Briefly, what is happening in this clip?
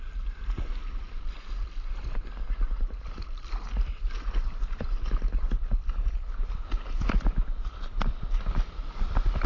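Seawater splashing and rushing around a surfboard in breaking surf, with a steady low rumble of wind buffeting the microphone.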